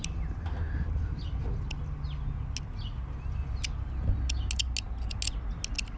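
Sharp little metal clicks and scrapes of a thin metal tool picking softened, boiled paint out of a screw's head, scattered at first and coming in a quick cluster about four to six seconds in.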